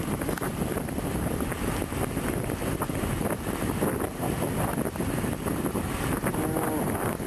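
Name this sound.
horn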